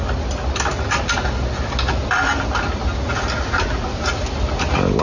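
Light, irregular metallic clicks and ticks of small parts being handled as the thermocouple assembly of a propane patio heater's burner is refitted by hand.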